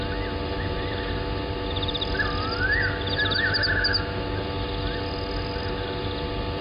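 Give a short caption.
Night ambience at a waterhole.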